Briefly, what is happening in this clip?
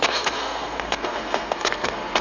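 Irregular sharp clicks and crackles close to the microphone, about a dozen at uneven spacing and some in quick clusters, over a faint steady hiss: handling noise on a hand-held phone camera carried while walking.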